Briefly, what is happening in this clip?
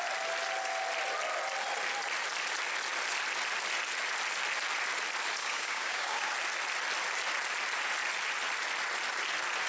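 Audience applauding steadily, with a few short cheers heard over the clapping.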